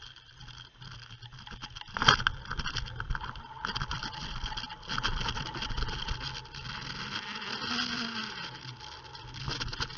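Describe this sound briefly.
Water noise and scraping picked up by an underwater camera on a fishing rig as it is dragged over the seabed and drawn up through the water.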